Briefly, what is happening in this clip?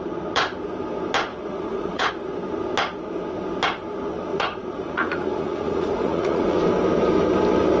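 Hand hammer striking red-hot nail stock on a small wrought-iron stump anvil with a spring-steel face, drawing out a taper.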